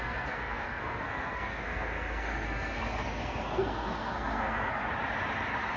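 Steady outdoor background noise: an even low rumble with hiss, with no ball strikes. A brief short falling tone sounds once about three and a half seconds in.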